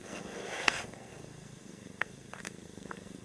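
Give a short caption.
Black domestic cat purring loudly and steadily, a continuous low rumble.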